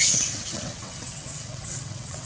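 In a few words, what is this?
monkey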